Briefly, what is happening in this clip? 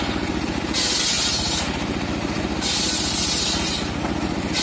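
Homemade bench circular sawmill ripping trembesi (rain tree) logs into boards.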